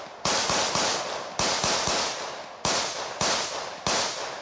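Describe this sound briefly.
Rapid gunfire from a handheld firearm.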